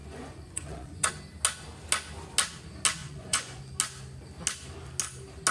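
Sharp ticks repeating steadily, about two a second, over a low steady hum.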